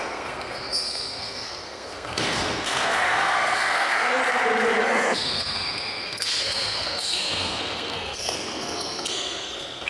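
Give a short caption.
Basketball game sounds in a gym: sneakers squeaking sharply on the hardwood court again and again, a ball bouncing now and then, and players' voices, all echoing in the hall.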